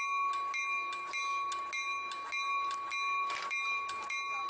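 A railway warning bell ringing steadily, with rapid, even strikes and a sustained ring between them, while a Coaster commuter train stands at the station platform.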